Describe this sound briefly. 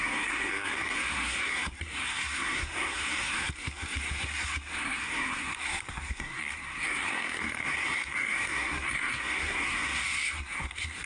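Motocross dirt bike engine being ridden hard, revving up and falling off again and again as the rider works the throttle and gears, heard close from the bike.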